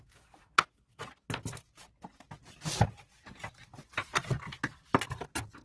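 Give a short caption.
Plastic casing of an electric fan heater being handled and pulled apart: irregular clicks, knocks and rattles of plastic parts, with pauses between bursts of handling.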